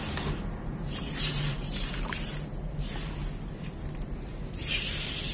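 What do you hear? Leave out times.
Hands crumbling a wet block of dirt-and-cement mix into shallow water in a metal basin: gritty crumbs trickling and dripping into the water, with squishing of the wet mud.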